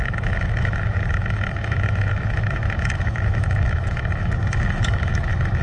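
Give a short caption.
Steady wind and road noise on a GoPro's microphone while riding: a constant heavy low rumble with a steady hum on top and scattered small ticks.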